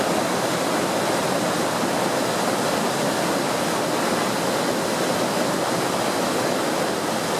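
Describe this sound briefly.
Iguazu Falls: the steady, loud rush of a huge waterfall, an even wash of falling water with no letup.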